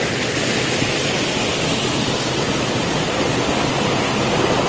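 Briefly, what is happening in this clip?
Steady rushing of a swollen, muddy stream.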